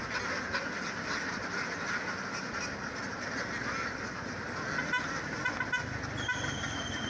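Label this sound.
vehicle horn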